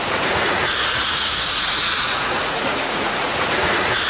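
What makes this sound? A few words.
steam engine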